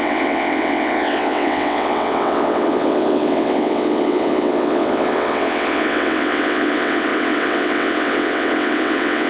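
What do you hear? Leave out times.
Loud steady static hiss from the speaker of a 1977 Zenith Chromacolor II portable colour TV tuned to no station, starting abruptly as the set comes on, with a low hum underneath.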